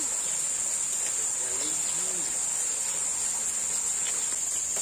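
Steady high-pitched drone of insects in tropical greenery.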